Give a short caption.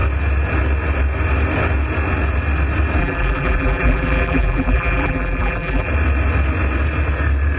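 Ultralight aircraft in flight: the engine and propeller make a loud, steady drone with a deep hum under it.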